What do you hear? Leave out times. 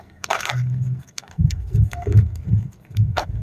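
Ballpoint pen writing on a small slip of paper: a scatter of faint scratches and small clicks as the figure is written, with light handling of the paper.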